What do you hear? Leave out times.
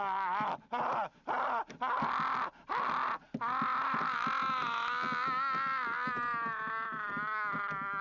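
A long, wavering moaning and wailing voice of a reanimated corpse.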